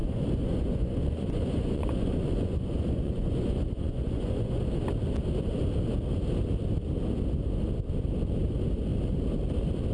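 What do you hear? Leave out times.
Wind noise from the airflow over the microphone of a camera mounted on a hang glider in flight: a steady low rumble with no engine note.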